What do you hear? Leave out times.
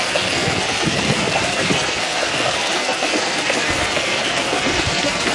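Fountain water spilling in thin streams over the lip of a carved stone shell-shaped basin into a pool below, a steady trickling and splashing.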